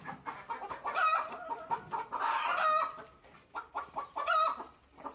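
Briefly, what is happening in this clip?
A flock of Golden Misri and other desi chickens clucking, their short calls overlapping, with a rooster crowing at times.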